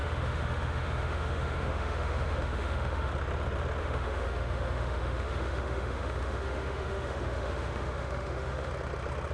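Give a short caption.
Fiat 513R tractor engine running steadily while pulling a six-furrow plough through a field.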